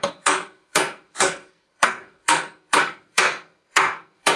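Hammer blows on a wooden 2x4 framing stud, a steady series of about a dozen strikes, roughly two a second, each with a short ringing decay.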